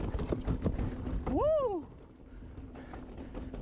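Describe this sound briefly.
Mountain bike rolling fast down a dry dirt trail: continuous tyre, trail and wind noise on the bike-mounted microphone.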